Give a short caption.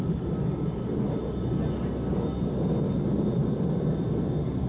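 Onboard a CSR Zhuzhou "AMY" light-rail train running: a steady rumble of wheels on rail.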